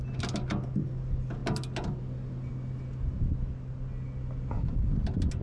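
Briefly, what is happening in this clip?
Bolt, nylon nut and wrench being fitted and tightened on an aluminum rack bracket: scattered metal clicks and taps.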